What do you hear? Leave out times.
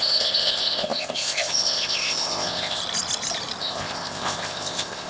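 Water pouring from a garden hose into a clay olla, an unglazed irrigation pot buried in the soil, as it fills. Birds sing in the background.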